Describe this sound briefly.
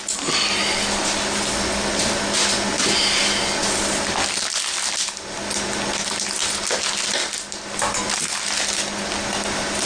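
Plastic wrap crinkling and crackling, with irregular knocks, as a rack of ribs is handled and cut into pieces on a counter. A steady low hum runs underneath.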